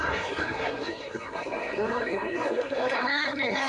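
Several people talking at once: overlapping chatter with no single clear speaker.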